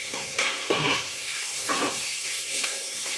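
Diced potatoes, onions and tomatoes sizzling in oil in a non-stick kadai while a steel spatula stirs them, with a few scrapes and taps of the spatula against the pan about a half and one and a half seconds in.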